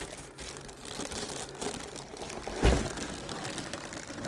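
Plastic wrapping crinkling and cardboard rustling as a boxed inverter-charger is pulled out of its carton, with a dull bump about three seconds in.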